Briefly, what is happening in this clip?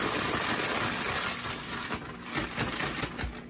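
Plastic bag of white sugar and pumpkin pie spice being shaken to mix it.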